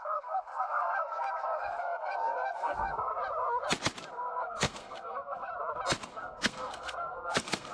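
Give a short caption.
A large flock of Canada geese honking in a dense, continuous chorus. Wind rumbles on the microphone at times, and there are scattered sharp clicks.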